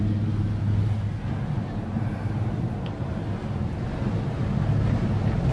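Steady low hum with wind on the microphone while riding in a cable car gondola, with a faint tick about two and a half seconds in.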